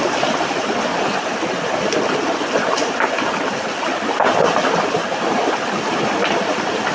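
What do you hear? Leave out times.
Shallow rocky stream rushing steadily over stones, with scattered sharp splashes and knocks as hands work in the water and shift rocks on the streambed.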